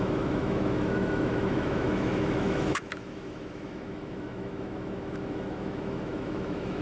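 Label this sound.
hum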